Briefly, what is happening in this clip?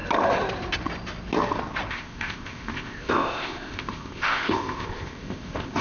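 Tennis rally on a clay court.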